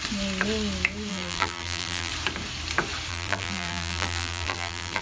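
Chopped onion sizzling in olive oil in a nonstick frying pan while a wooden spoon stirs it, knocking and scraping against the pan about twice a second.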